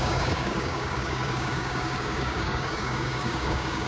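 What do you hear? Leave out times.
Ford 3600 tractor's three-cylinder engine running steadily while the tractor drives along the road, with wind rushing past.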